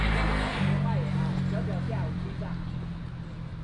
八德棒壘場, Bade Dist., Taoyuan City - Playing softball
Next to the stadium, Playing softball, Traffic sound